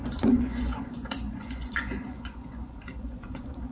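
Soft, scattered mouth clicks and smacks of a man chewing a cookie close to the microphone, with a sharper click about half a second in.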